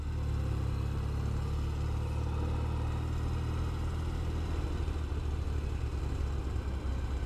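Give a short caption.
Norton Commando's twin-cylinder engine pulling under way.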